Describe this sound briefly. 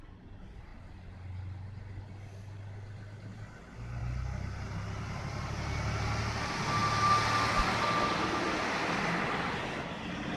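KiHa 183 series diesel express train idling.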